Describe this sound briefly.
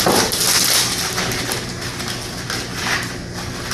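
Plastic Oreo cookie wrapper crinkling and rustling in irregular bursts as cookies are pulled out of the package.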